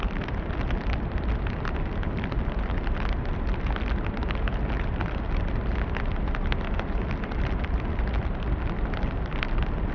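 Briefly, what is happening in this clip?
Steady rain falling on a street, a dense patter of close drops ticking on surfaces, over a continuous low rumble.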